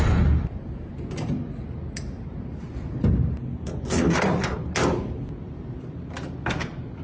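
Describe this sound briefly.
Car doors and trunk lid being shut and latched.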